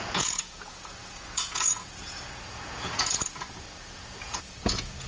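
Socket ratchet clicking and metal tools clinking in short, scattered bursts while cylinder head bolts are tightened.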